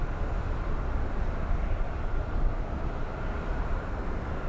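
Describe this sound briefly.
Distant jet airliner engines running: a steady rush of noise.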